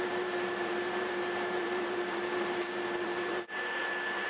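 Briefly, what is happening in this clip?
A woodworking power tool runs steadily while cutting wood, a constant motor whine under the noise of the cut.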